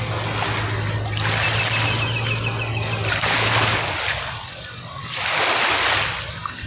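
Small waves washing in at the water's edge in slow swells, with the steady low hum of a distant boat engine that fades out about four seconds in.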